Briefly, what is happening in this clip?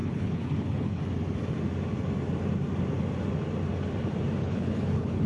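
Car in motion heard from inside the cabin: a steady engine drone and road and wind noise, with a constant low hum.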